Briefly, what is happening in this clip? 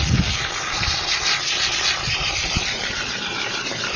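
Water from a garden hose spray nozzle pouring into a plastic bucket of soaking wheat, a steady rushing hiss as the bucket fills.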